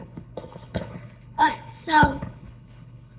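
A few light knocks and handling noises about half a second in, then two short, loud voiced exclamations from a girl about halfway through, and her speech beginning right at the end.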